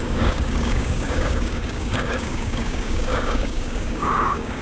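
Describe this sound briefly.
Steady wind and trail rumble of a full-suspension mountain bike on a downhill run, close to a chin-mounted camera.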